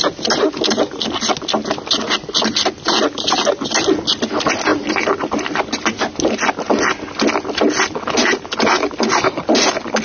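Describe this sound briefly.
Calf suckling milk from a rubber teat on a plastic feeder.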